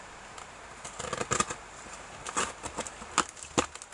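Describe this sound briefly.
Packing tape being cut and torn open on a cardboard parcel, with scattered sharp cracks and rustles of tape and cardboard flaps.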